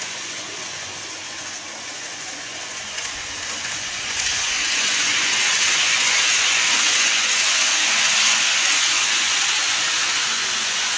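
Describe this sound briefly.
Model trains running on the layout track: a steady rolling hiss of wheels on rail.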